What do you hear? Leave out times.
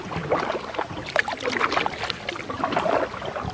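Lake water splashing and gurgling against a plastic kayak hull as it is paddled along, the hull cutting through the water. The splashing comes in uneven surges, with an occasional knock.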